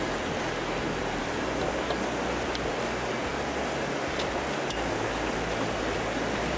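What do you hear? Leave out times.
Steady rushing of river current flowing around a drift boat, with a few faint ticks.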